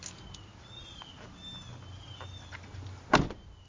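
A pickup truck's rear crew-cab door being shut with a single loud thud about three seconds in. Short bird chirps and a faint low hum run underneath.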